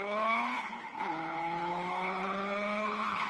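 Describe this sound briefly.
Kawasaki KH250 two-stroke three-cylinder engine with a collector exhaust, accelerating.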